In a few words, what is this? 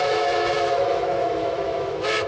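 steam whistle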